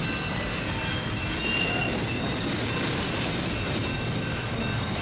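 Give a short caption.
Double-stack intermodal well cars rolling past on a curve: a steady rumble of steel wheels on rail, with high-pitched wheel flange squeal that comes and goes as the wheels grind through the curve.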